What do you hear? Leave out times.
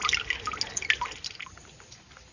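Water dripping and dribbling into a garden pond.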